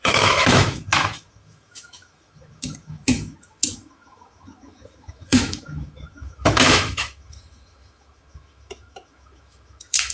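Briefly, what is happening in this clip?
A flat screwdriver clicking, scraping and knocking against the metal rectifier end of a Lexus LS430 alternator as it is levered at. Scattered sharp clicks and knocks.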